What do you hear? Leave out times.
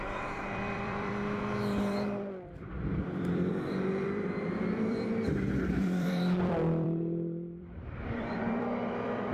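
Ford Fiesta R5 rally cars' 1.6-litre turbocharged four-cylinder engines driven hard in a series of fast passes, the engine pitch climbing through the gears and dropping on the lift-offs and braking.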